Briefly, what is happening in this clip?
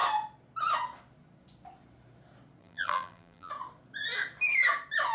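Three-month-old French Bulldog puppy whining and crying in a run of short, high cries, each sliding down in pitch.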